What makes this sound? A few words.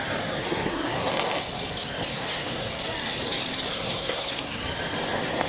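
sizzling food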